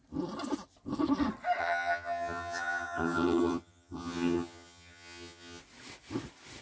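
Mother goat's short low grunts to her newborn kids, with a longer, higher drawn-out call in the middle, about one and a half seconds in.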